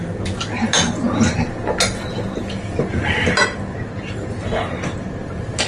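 Metal spoons and chopsticks clinking against ceramic bowls and plates during a meal, several separate sharp clinks.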